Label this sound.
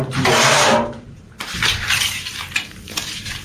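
plastering tool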